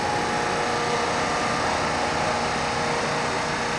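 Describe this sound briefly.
Steady engine drone with a constant hum, unchanging throughout.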